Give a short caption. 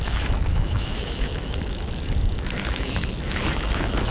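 Plastic rain poncho rustling close by and a Shimano Stradic CI4+ 2000 spinning reel being worked while a hooked bass is fought, with scattered clicks over a steady high insect chirring.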